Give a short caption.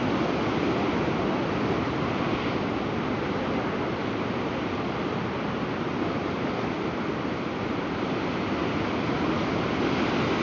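Ocean surf breaking along a rocky shore: a continuous rushing noise that swells and eases slightly.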